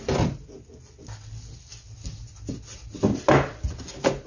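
The metal frame and panel of a vending machine's logo display being handled on a wooden workbench: a few scattered knocks and clatters, with the loudest about three and a half seconds in.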